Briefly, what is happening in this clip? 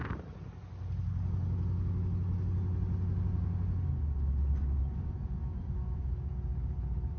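The 454 cubic-inch V8 of a custom 1951 Chevrolet panel truck running while the truck drives, with a deep low rumble. The engine note eases off and picks up again a few times.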